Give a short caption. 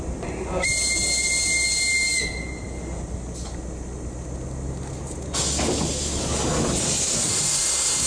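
DR1A diesel multiple unit at a station platform.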